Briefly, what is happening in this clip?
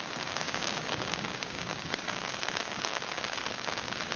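Steady rain, with many sharp drops striking an umbrella close by.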